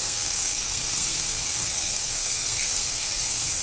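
Onion, green chillies and capsicum frying in oil in a kadhai, a steady high sizzling hiss.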